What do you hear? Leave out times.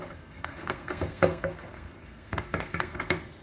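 A knife blade scraping and tapping against the inside of an aluminium ring cake pan in a run of short strokes, metal on metal, loosening the baked cake from the pan's sides and centre tube before it is turned out.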